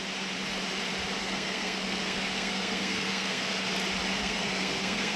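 A steady, even rushing noise with a low steady hum underneath, swelling slightly at the start and then holding level.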